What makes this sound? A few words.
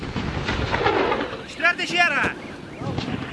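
gunfire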